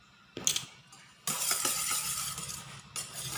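A few sharp knocks on metal about half a second in, then a fork beating egg yolks against the inside of a stainless steel bowl, a fast clinking rattle that starts about halfway through.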